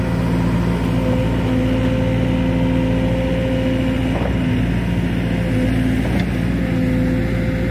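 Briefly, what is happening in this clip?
Backhoe loader's diesel engine running.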